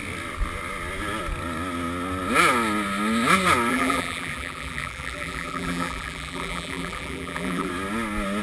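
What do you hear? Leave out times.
KTM SX125 two-stroke motocross engine revving hard and shifting up and down through the gears, its pitch rising and falling repeatedly.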